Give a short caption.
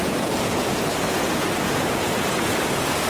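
Small waves washing onto a sandy beach: a steady hiss that swells and fades with each wash, several times at uneven intervals.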